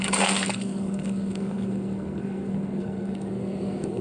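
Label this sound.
fish splash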